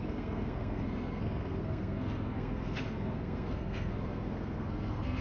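Steady low rumble of a road vehicle on the move, with a few brief faint hisses or clicks.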